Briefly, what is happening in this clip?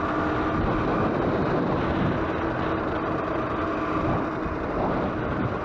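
Motorcycle engine running under way, heard from the rider's own bike with wind and road noise and traffic around it.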